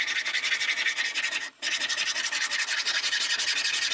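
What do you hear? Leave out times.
Hand file and abrasive block scraping in fast, continuous strokes across the cast-iron soleplate of an old Schuerhoff iron, sped up to double speed.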